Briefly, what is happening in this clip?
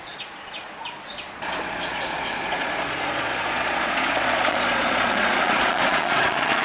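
Honda Scoopy i scooter fitted with a side-wheel trike kit riding past.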